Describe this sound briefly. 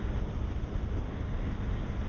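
Loud, steady wind rush over the microphone of a Honda XRE 300 motorcycle cruising at about 110 km/h, with the single-cylinder engine's drone faintly underneath.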